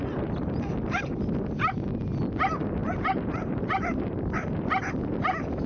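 A dog barking repeatedly in short, even barks, about one and a half a second, over a steady low rumble.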